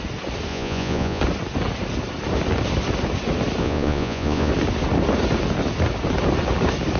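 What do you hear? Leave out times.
Passenger train coach running at speed, heard at an open door: a steady rushing of wheel-on-rail rolling noise mixed with wind buffeting the microphone.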